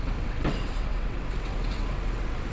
106台灣台北市大安區大學里 - Intersection
Construction noise, Demolition waste transporting bricks, The crowd on the road with the vehicle, Binaural recordings, Sony PCM D50 + Soundman OKM II
Daan District, Taipei City, Taiwan